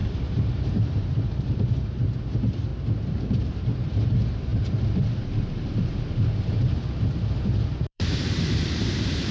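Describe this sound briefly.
Heavy rain on a car's windscreen heard from inside the car.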